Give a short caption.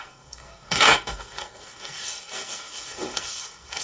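Kitchen handling sounds from a ceramic bowl and kitchen items being moved while marinated beef is mixed by hand: a scattered series of sharp knocks and clicks.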